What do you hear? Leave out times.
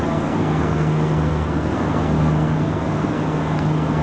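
Diesel engines of a KiHa 66 series railcar idling at the platform.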